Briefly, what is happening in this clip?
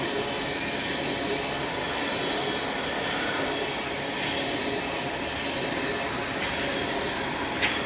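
Freight train of tank cars rolling past.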